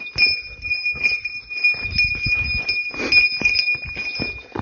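A bear bell on a hiker's pack jingling with each step, a sustained high metallic ringing renewed several times a second. Footfalls on a dirt forest trail thud underneath.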